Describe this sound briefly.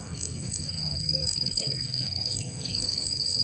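Insect chorus, crickets or cicadas.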